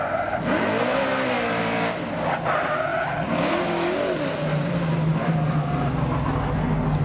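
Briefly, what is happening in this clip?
Engine of a fire department drill team racing car, carrying a crew of firefighters, running and revving, its pitch rising and falling several times.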